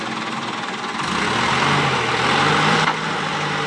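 Dump truck engine running while its raised bed tips out a load of sand, with a steady rushing noise over the low engine hum. The engine note rises a little about one and a half seconds in.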